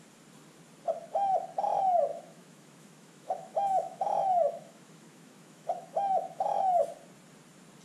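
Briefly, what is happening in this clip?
Spotted dove cooing.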